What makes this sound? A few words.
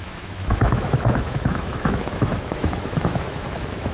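horse hooves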